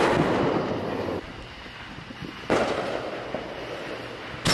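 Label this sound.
fireworks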